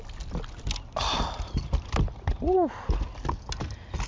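A hooked bass splashing briefly at the surface about a second in as it is played to the boat and lifted out, with scattered knocks and thumps on the boat deck.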